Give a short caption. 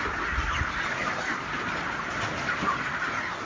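A large flock of broiler chickens chattering together in a dense, steady din.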